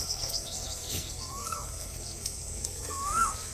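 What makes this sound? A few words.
koel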